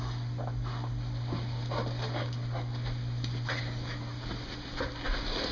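Two golden retrievers scuffling over a tennis ball Velcroed to cloth shorts: faint rustling and mouthing noises with a few soft knocks, over a steady low hum that fades about four and a half seconds in.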